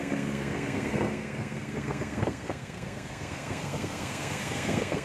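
Heavy rain and wet-road traffic heard from inside an open-sided vehicle: a steady hiss of downpour and tyres on water. An engine hum fades out about a second in, with scattered taps of drops through the rest.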